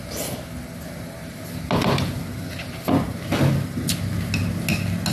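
Chopsticks clicking and tapping against a ceramic noodle bowl, a few sharp separate clicks, the loudest pair about two seconds in and another about a second later.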